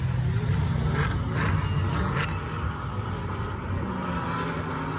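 A pack of Porsche Cayman race cars with naturally aspirated 3.8-litre flat-six engines passes at racing speed, then eases off somewhat as the cars pull away toward the next corner. A few short sharp cracks come between about one and two and a half seconds in, and engine notes rise near the end as the cars accelerate.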